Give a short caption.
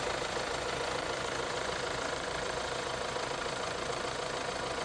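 Kia Sorento's CRDi 16-valve four-cylinder common-rail diesel engine idling steadily.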